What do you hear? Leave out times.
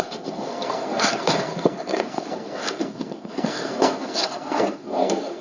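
Cardboard box and packing being handled: rustling and scraping of cardboard with scattered clicks and knocks.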